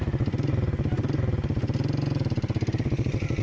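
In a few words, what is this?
sprayer engine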